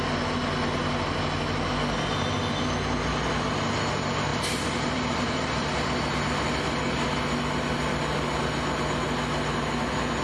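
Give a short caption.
Indian Railways LHB passenger coaches rolling past a platform: a steady rush of wheel and running noise on the track.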